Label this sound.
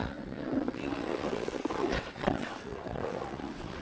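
snowboard scraping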